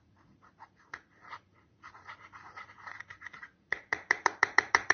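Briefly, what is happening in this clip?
Metal-tipped dotting tool scraping pressed eyeshadow out of a palette pan in rapid scratching strokes.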